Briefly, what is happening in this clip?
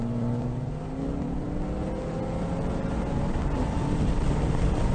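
Turbocharged engine of a Volkswagen MQB track car accelerating hard under boost, its pitch climbing as revs rise in third gear.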